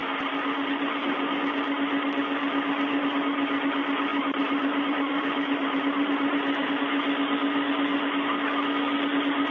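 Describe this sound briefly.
Steady hiss with a constant low hum from an open space-to-ground radio channel during a spacewalk.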